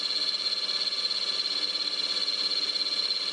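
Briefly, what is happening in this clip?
Bench milling machine's motor and spindle running with a steady high whine.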